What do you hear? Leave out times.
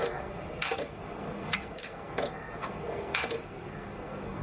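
Super Sonic automatic voltage stabilizer switched on and off again and again: its rocker switch and the relays inside click sharply, a dozen or so clicks in pairs and clusters, with a low hum that comes and goes. The relay clicking is the sign that the stabilizer's circuit is again getting its 12 V supply now that the failed 7812 regulator has been replaced.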